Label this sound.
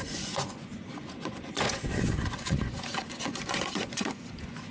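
ratchet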